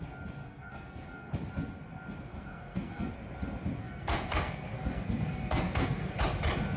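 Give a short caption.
Iyotetsu electric train passing close by: a rumble that builds and fades, with several sharp clacks of the wheels over rail joints as the cars go past. A whine falls in pitch as the train passes. A level-crossing bell rings steadily throughout.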